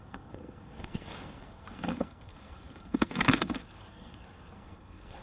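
Handling noises of a mesh fish bag holding the catch being lifted and moved beside a cooler: scattered rustles and knocks, the loudest cluster about three and a half seconds in.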